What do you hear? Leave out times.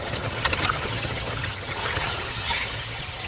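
A spatula stirring and scraping in a cooking pan as spice paste and raw tomato fry and sizzle.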